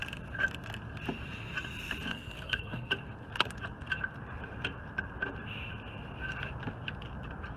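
Irregular small metallic clicks and taps as a hand tool and a nut are worked onto an exhaust manifold stud in a cramped engine bay, over a steady low hum.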